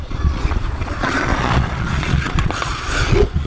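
Ice skate blades scraping on natural pond ice and ice hockey sticks knocking against the ice and puck, over a steady low rumble. A few sharp knocks come near the end.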